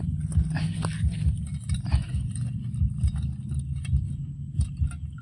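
Crabs being handled in a steel bowl: irregular quick clicks and scrapes of shell against metal, over a low steady rumble.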